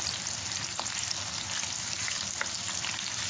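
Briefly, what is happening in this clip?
Sliced garlic and onion frying in hot oil in a black skillet: a steady sizzle dotted with small crackles, with a wooden spoon stirring through it now and then.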